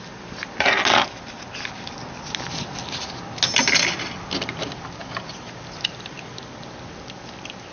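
Thin photo-etched metal fret and a tiny scale-model brake disc clinking and rattling as they are handled and cut free with fine cutters. Two short bursts of metallic jingling, about half a second in and about three and a half seconds in, with a few small ticks between.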